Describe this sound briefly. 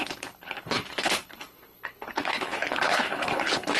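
Plastic action-figure packaging crinkling and rustling as the figure is pulled out of it, with many small clicks and crackles.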